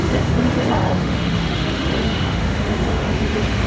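A steady low rumble and hum of background noise, with faint people's voices mixed in.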